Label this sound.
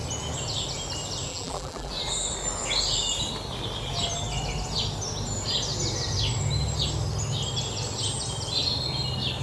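birds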